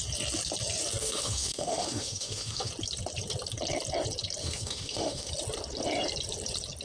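Paneer cubes sizzling and crackling in hot mustard oil in a karahi, with small clicks and scrapes of a metal spatula as the fried cubes are lifted out.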